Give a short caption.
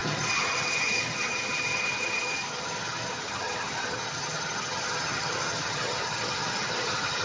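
Horizontal band sawmill cutting through a large log: the blade and its drive run with a steady hiss of sawing and several held tones.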